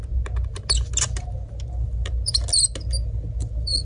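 Precision screwdriver squeaking and clicking as it turns out small laptop screws, with short high-pitched squeaks about two and a half seconds in and again at the end. The noise comes from the screwdriver itself, which is due for replacement.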